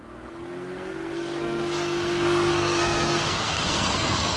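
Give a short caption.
Car engine revving during a burnout, with the loud hiss of spinning tyres.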